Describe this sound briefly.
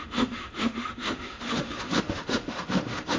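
Hand saw cutting through a thick rosewood plank along a curved line, in quick back-and-forth strokes.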